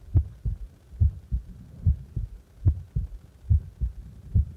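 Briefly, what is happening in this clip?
A human heart beating at rest, each beat a pair of low thumps (lub-dub) repeating in a steady, even rhythm.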